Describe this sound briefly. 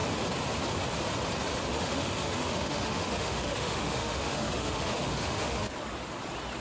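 Rushing river water: a steady, even roar of flowing water.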